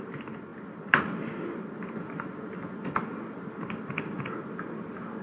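Typing on a computer keyboard: a scattered run of light key clicks, the loudest about a second in.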